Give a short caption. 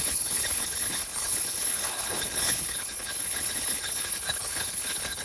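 Automatic non-woven dust bag making machine running: a continuous mechanical clatter and hiss.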